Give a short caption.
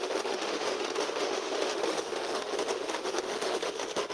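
Steady road and engine noise from inside a moving car, tyres and engine running at cruising speed.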